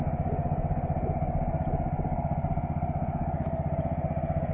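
Small fishing boat's engine running steadily, with an even, fast chugging pulse.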